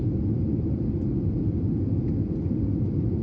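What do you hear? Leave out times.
Cabin noise inside an Airbus A320neo airliner on approach: a steady low rumble of airflow and engines, with a faint steady hum above it.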